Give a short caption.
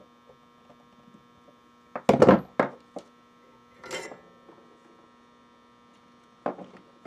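Steady electrical mains hum, with scattered sharp clicks and knocks from wire and a soldering iron being handled on a workbench.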